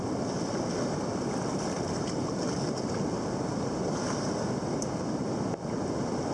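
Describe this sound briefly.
Fast river rapids rushing over rocks in a steady rush of water.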